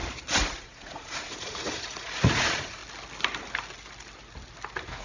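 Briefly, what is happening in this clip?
Plastic wrapping crinkling and a cardboard shipping box rustling and knocking as a plastic-wrapped light bar is handled in it.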